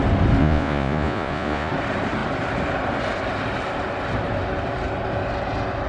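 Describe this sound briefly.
Diesel engine of an S200 shunting locomotive working under load as it hauls a dead ST40s locomotive past, a loud pulsing low rumble with wheel noise on the rails.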